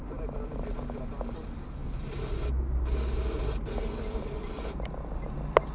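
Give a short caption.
Car driving, heard from inside the cabin: a steady low rumble of engine and road noise.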